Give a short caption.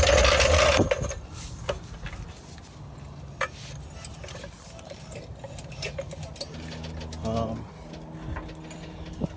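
Steel floor jack rolled over concrete.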